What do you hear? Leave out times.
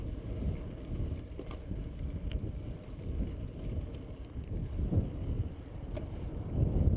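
Mountain bike riding down a dry dirt singletrack: a steady rumble of tyres on the dirt, with frequent knocks and rattles from the bike over bumps, and wind on the helmet-camera microphone. The rumble swells and fades with speed.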